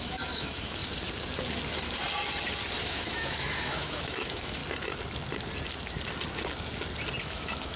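Large aluminium pot of vegetables at a boil while blocks of instant noodles are dropped in. A soft rustling as more noodles slide off a steel plate comes about one and a half to two and a half seconds in, and there are a few sharp clinks of metal against the pot.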